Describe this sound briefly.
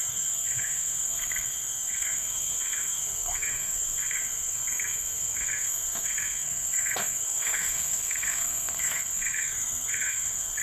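Insects calling.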